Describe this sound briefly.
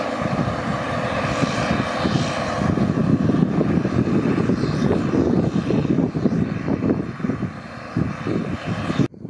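Case International Axial-Flow 1660 combine harvester working through barley, its engine and threshing machinery running with a steady drone and a faint whine.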